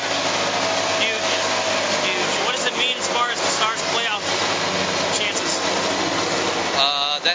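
Indistinct talking over steady background noise with a low hum.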